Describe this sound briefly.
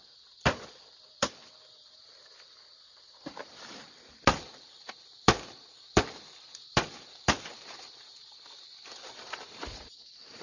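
A blade chopping bamboo: about twenty sharp strikes in irregular runs.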